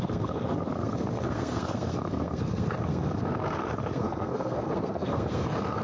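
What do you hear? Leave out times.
Steady, loud wind noise buffeting a phone microphone while riding on a moving vehicle, with road and engine noise mixed in underneath.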